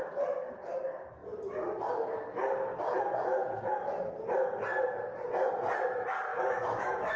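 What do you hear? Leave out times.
Several dogs barking almost without pause in a tiled shelter kennel room, their barks and yips overlapping.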